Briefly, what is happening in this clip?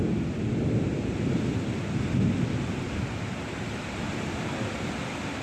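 Heavy rain pouring steadily.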